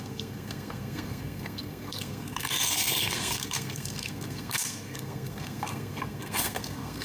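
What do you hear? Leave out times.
Close-miked eating of whole marinated shrimp: scattered bites, shell crunches and wet chewing and sucking, over a steady low hum.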